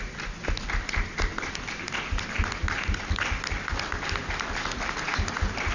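Light, scattered applause from an audience, individual hand claps standing out.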